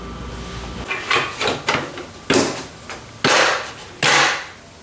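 Cover plate being fitted back over the stand mount on the back of a flat-screen TV: a series of separate light knocks and clicks, about seven in five seconds, as it is pressed into place.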